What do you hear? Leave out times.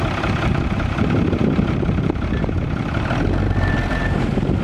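Six-wheel dump truck's diesel engine running steadily while its hydraulic hoist tips the loaded bed, with rocks and soil sliding and clattering out over the tailgate.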